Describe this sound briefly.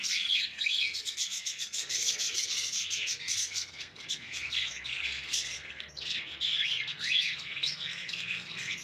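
Cockatiels chirping and squawking constantly, many quick calls overlapping.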